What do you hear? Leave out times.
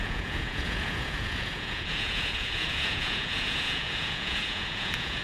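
Wind rushing past a moving car's open window, with road noise underneath.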